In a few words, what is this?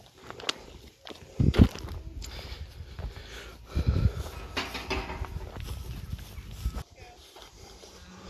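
cattle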